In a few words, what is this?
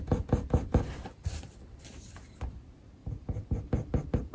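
pencil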